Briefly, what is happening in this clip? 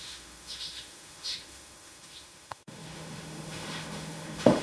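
Domestic chickens clucking now and then, faint, with small birds chirping.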